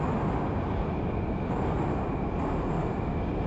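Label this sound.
subway train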